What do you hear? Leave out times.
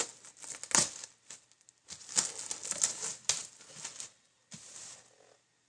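Plastic shrink wrap being peeled off a DVD box set, crinkling and crackling in irregular bursts.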